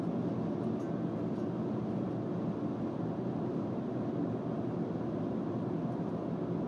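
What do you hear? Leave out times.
Steady road and engine noise inside a car cruising at highway speed: an even, low rumble of tyres and wind that does not change.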